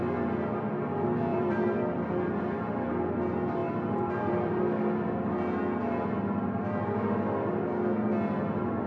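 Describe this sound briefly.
The swinging bronze bells of Notre-Dame de Paris ringing together in full peal (the Grand Solemnel, bells in plenum), heard from inside the belfry. Many strikes overlap in a steady, continuous ringing of several pitches.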